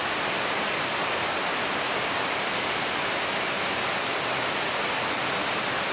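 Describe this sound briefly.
Steady rain falling on a wet paved street and rooftops: an even hiss that neither swells nor breaks.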